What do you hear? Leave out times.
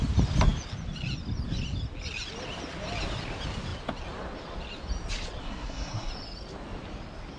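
Wind buffeting the microphone in uneven low gusts.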